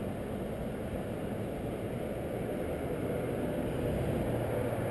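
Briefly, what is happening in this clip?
Street traffic rumbling past with a car engine idling close by.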